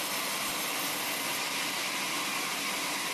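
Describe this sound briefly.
Band sawmill running, its blade ripping lengthwise through a teak log: a steady, high-pitched hissing whine.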